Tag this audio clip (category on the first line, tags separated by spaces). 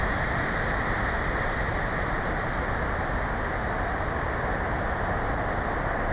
Soundscapes > Nature
field-recording nature soundscape phenological-recording alice-holt-forest meadow natural-soundscape raspberry-pi